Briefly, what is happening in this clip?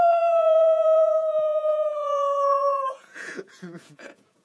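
A man imitating a wolf howl to call a dog.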